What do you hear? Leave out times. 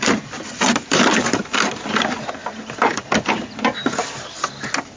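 A hard plastic cowl cover being worked back into place by hand under the windscreen: irregular clicks, knocks and scraping of plastic on plastic.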